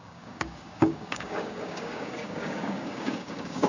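Handling noise close to the microphone: a few sharp knocks about half a second and a second in, then a steady rubbing scrape, with another knock near the end.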